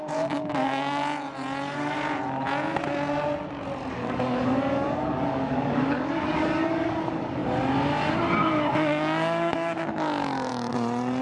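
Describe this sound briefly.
Drift cars (a Nissan sedan and a Nissan 350Z) revving hard and bouncing off the limiter-like highs and lows as they slide, with tyre noise hissing and screeching under the engines.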